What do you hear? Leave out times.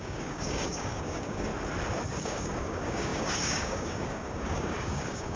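Wind rushing over a GoPro's microphone during a fast ski descent, with the hiss of skis sliding on packed snow swelling in several surges as the skier turns.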